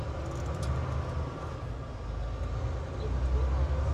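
Semi-truck engine and road noise heard inside the cab: a steady heavy low rumble that grows louder near the end as the truck pulls away from a turn.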